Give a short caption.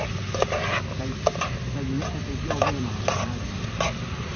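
Chopped eel pieces being mixed by hand in a metal pot over a wood fire.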